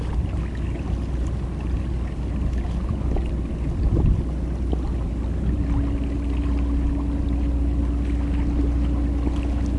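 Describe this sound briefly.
Low rumble of water and wind around a kayak, with small splashes and lapping.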